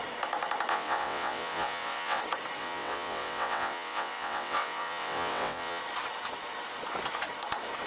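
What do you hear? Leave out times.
Hand hammer striking red-hot steel on an anvil in quick runs of sharp blows, with pauses between the runs. A steady mechanical hum carries on underneath.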